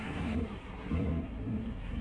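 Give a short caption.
Sea-Doo jet ski engine running hard and revving up and down, its pitch rising and falling as the craft turns, over the rush of water spray and wind.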